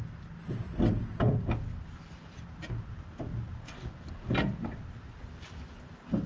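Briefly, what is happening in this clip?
Irregular clunks and knocks of metal engine parts being handled and shifted in a golf cart's engine bay during a mock-up fitting of a Honda GX340 engine. There are several in all.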